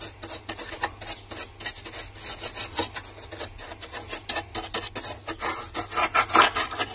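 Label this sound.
paintbrush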